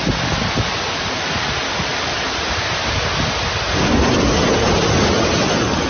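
Typhoon wind and rain as a steady noise, with a couple of faint knocks early. About four seconds in it gives way to louder, gusting wind with rumbling bursts on the microphone and waves breaking on the shore.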